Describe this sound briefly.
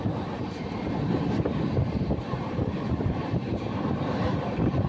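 Passenger train running at speed, heard from on board.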